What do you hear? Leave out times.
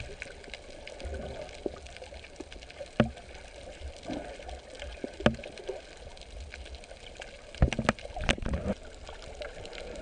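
Sea water sloshing and bubbling around a camera while snorkeling, a steady churning wash with occasional low surges. Sharp clicks or knocks come now and then, a handful over the stretch.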